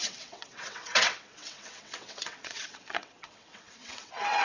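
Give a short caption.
Paper rustling and crinkling as a folded card is pulled from a plastic bucket and unfolded.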